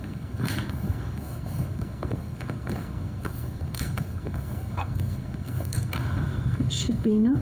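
Hands pressing and rubbing on a stamping platform to print a large crackle-pattern rubber stamp onto card, with a few soft clicks and taps. Near the end the stamp plate is lifted away from the card, and a brief voice sound follows.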